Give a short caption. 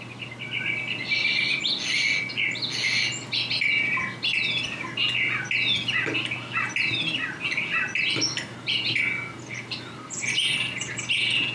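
A flock of starlings calling.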